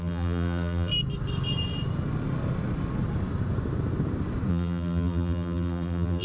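Yamaha R15 V3's single-cylinder engine running at low speed, a steady low rumble. Short vehicle-horn beeps come twice about a second in and once more near the end.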